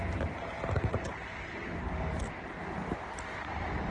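A sharp click, then a few light knocks and rustles from handling, over a steady low outdoor background rumble.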